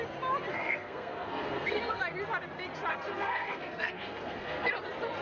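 Women's voices talking close to the microphone over crowd chatter.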